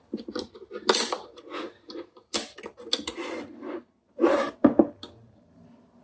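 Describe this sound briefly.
Plastic hinge cover on a Huawei laptop's display being pried off: an irregular run of sharp clicks and short scrapes as its clips let go one after another.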